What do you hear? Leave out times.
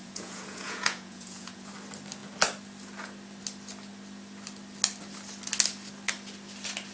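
Sheet of origami paper being folded and creased by hand: scattered crisp crinkles and taps at irregular intervals, over a steady low hum.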